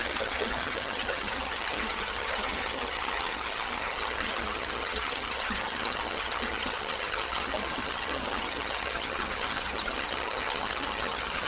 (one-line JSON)
{"title": "Chemin des Rivières, Nasbinals, Frankrijk - Nasbinals River", "date": "2015-10-10 15:17:00", "description": "A very cold river recording. (Recorded with ZOOM 4HN)", "latitude": "44.66", "longitude": "3.05", "altitude": "1176", "timezone": "Europe/Paris"}